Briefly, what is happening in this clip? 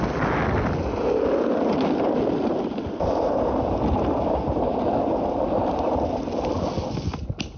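Skateboard wheels rolling over rough asphalt: a continuous gritty rumble that swells and fades with the ride.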